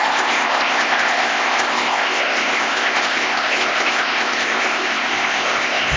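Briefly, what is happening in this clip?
Audience applauding, a dense, steady clapping that holds throughout, with voices faintly audible under it.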